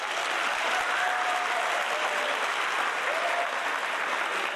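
Audience applauding steadily, with a few cheering voices calling out.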